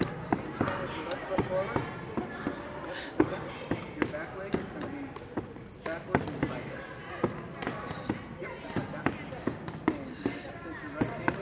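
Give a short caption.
Punches landing on a hand-held padded strike shield.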